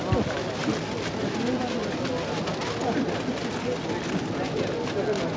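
Indistinct chatter of many overlapping voices at steady strength, with frequent faint clicks running through it.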